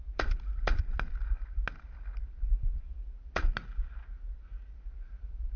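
Shotgun hunt on a rocky slope: a run of sharp cracks and knocks, the two loudest, with a short echo, about half a second in and again about three and a half seconds in. A faint steady high tone lies under them.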